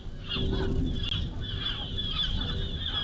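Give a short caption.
A flock of birds calling.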